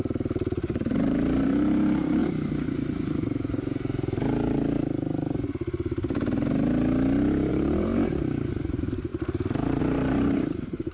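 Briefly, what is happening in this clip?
Kawasaki KLX250's single-cylinder four-stroke engine running under way, its revs rising and falling again and again as the throttle is worked.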